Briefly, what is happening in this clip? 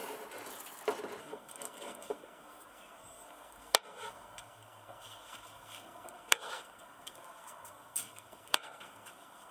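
Kitchen utensils at work: scattered sharp clinks and knocks of metal on pots and dishes, with a few short spells of clatter, over a steady low hum.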